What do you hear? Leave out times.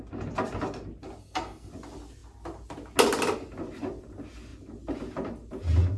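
Filter sump on a water-filtration cart being handled and screwed by hand: a run of irregular scraping, rubbing and clicking.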